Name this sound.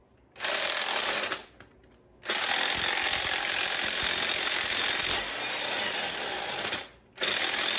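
impact wrench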